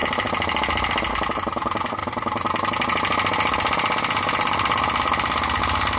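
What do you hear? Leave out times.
Enjomor flame-licker (vacuum) engine running steadily: its steel piston in a brass cylinder draws in the burner flame on each stroke, making a fast, even mechanical clatter.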